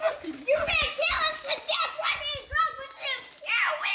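Excited talking, a child's voice among adults, with a few short dull bumps underneath.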